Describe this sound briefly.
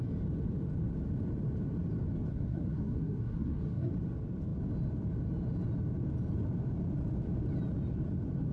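Airbus A330-300's Rolls-Royce Trent 772B turbofans at takeoff thrust during the takeoff roll, heard inside the cabin: a loud, steady low rushing noise with rumble from the wheels on the runway and a few faint steady whining tones above it.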